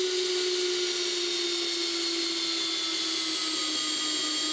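Makita cordless drill-driver running in one long steady whine while driving a screw through drywall into wood behind it, its pitch sinking slowly under load. The drill's battery seems to be running low.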